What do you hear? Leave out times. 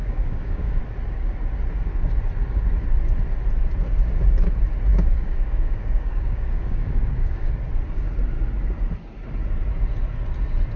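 Steady low rumble of a 2019 Toyota 4Runner crawling along a rutted dirt trail, heard from inside the cab.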